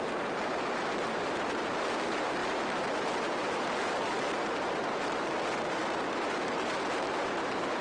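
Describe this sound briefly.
Racing motorcycle engine running hard at high revs, heard from an onboard camera mounted on the bike, under heavy wind rush on the microphone. It is loud and steady, with no let-up.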